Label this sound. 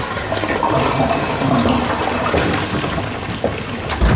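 thumps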